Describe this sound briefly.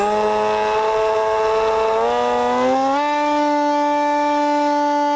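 Twigs and branches crackling and rustling as an RC plane is handled in a tree.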